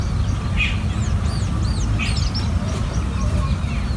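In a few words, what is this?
birds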